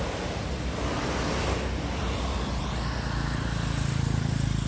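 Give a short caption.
A motor vehicle passes close by on the road.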